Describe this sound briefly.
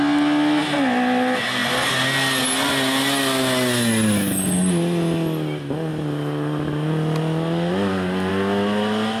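Hatchback slalom race car's engine revving hard and dropping again and again as it accelerates and brakes through cone chicanes.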